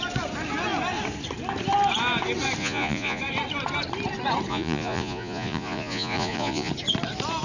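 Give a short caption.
Outdoor basketball game in play: players and onlookers calling out across the court.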